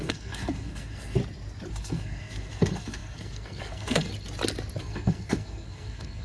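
Small fishing boat's engine running with a steady low drone, with scattered short knocks and clatters on top.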